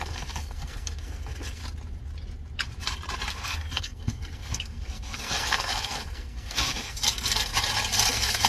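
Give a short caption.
Chewing a toasted chalupa, with crunching in irregular bursts, over a low steady hum.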